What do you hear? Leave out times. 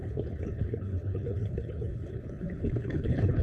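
Underwater sound of a scuba diver breathing through a regulator, heard through the camera housing: a steady low bubbling rumble.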